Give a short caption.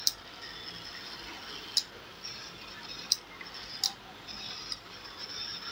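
Small push-button switches on a hand-held remote-control transmitter clicking as they are pressed.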